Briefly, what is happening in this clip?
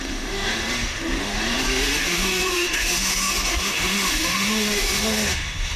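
KTM motocross bike engine revving up and falling off again and again as the rider opens and shuts the throttle around the track.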